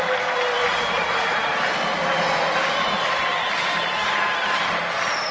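Ballpark crowd cheering and applauding a home run, a steady even noise from a small crowd.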